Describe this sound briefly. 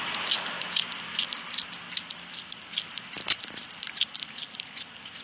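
Cat chewing and crunching a raw chicken wing.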